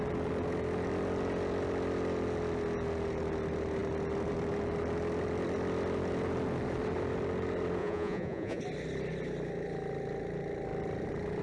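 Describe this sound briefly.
Rental go-kart engine running hard close by, its note rising and falling slightly with the throttle through the corners of a lap.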